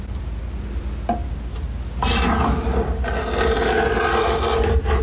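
Arm-style paper cutter blade shearing through a plastic Ziploc bag, a drawn-out rasping scrape of about three seconds that starts a little over one and a half seconds in, after a light tap.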